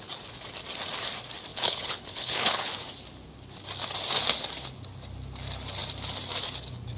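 Dry fallen leaves crinkling and rustling close to the microphone as fingers pull the leaf litter aside, in several uneven bursts, the loudest about one and a half, two and a half and four and a half seconds in.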